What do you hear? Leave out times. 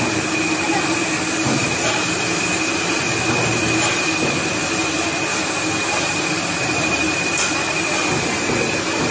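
Soft drink bottling line running: bottle conveyor, its geared drive motor and the filling machine. It makes a steady mechanical hum with a thin high whine over it.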